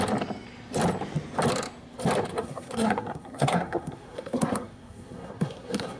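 Hand-worked exhibit mechanism with balls clattering in a regular rhythm, about one knock every two-thirds of a second, as the balls jam inside it.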